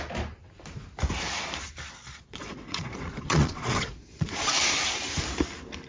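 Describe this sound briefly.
Safety box cutter slitting the packing tape along the seams of a cardboard box, with scraping, slicing noises and a few sharp knocks.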